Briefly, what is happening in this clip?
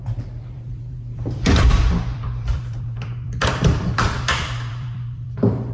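Footsteps on a ceramic tile floor.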